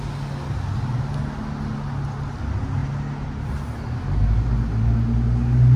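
Street traffic: a motor vehicle's engine running with a steady low hum, growing louder about two-thirds of the way through.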